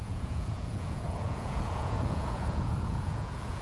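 Short 360's twin Pratt & Whitney Canada PT6A turboprop engines running at low taxi power, a steady low rumble.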